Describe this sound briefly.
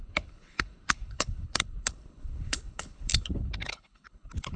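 A canoe being paddled through thick mud.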